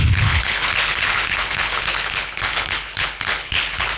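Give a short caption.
Group of people applauding.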